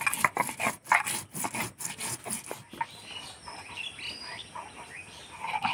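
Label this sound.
grinding stone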